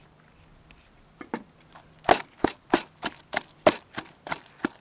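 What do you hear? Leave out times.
Wooden pestle pounding chili paste in a wooden mortar.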